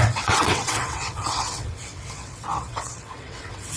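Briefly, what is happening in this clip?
Sketchbook pages being turned by hand on a wooden table: stiff paper and card rustling.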